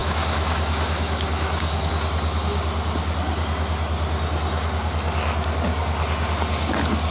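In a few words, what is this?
mechanical hum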